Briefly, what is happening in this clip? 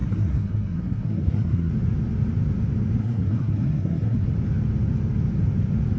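Steady low rumble of a Boeing 787 Dreamliner in flight or on the move, heard from inside the cabin.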